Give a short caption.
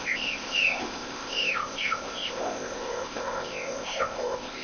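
Birds chirping faintly and continuously.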